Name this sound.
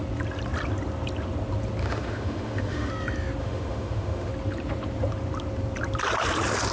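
water splash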